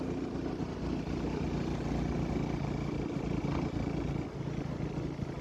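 Motorcycle engine running steadily while the bike is ridden along the road.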